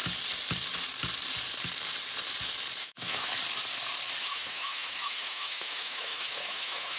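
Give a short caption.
Thin beef slices sizzling in hot oil in a wok while stirred with a metal ladle, a loud steady hiss with occasional scrapes of the ladle on the pan.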